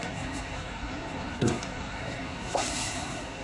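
A spray bottle set down on a hard surface with one sharp knock, followed by a lighter tap about a second later and faint rustling of shredded paper filler as a hand reaches into the box.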